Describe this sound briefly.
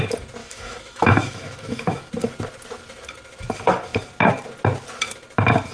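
Hands patting and pressing naan dough out on a floured wooden board.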